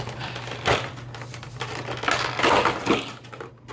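Clear plastic blister tray crackling and crinkling as it is flexed and lifted out of the box, with a sharp crackle about a second in and a longer, louder stretch of crackling in the second half.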